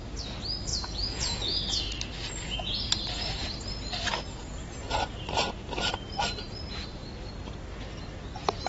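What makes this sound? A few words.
songbird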